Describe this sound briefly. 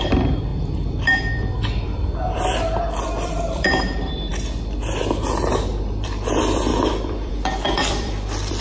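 A person chewing noodles up close.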